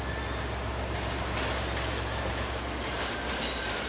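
Freight train of autorack cars rolling past: a steady low rumble of steel wheels on rail with a light clatter over the rail joints, easing slightly near the end.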